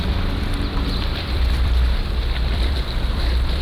開元港, Koto island - In the dock
In the dock, Sound tideㄝConstruction Sound
Taitung County, Taiwan, 28 October